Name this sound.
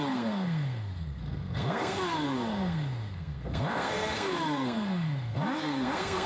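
motorcycle engine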